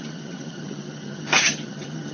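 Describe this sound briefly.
Light clicks and rattles of an ice-fishing rod and spinning reel being handled over a steady low hum.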